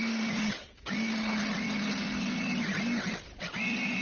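Electric air blower blowing dust out of a CRT TV chassis, its motor running with a steady hum and whine. It cuts out briefly about a second in and dips again near the end, the pitch sagging each time before it picks up again.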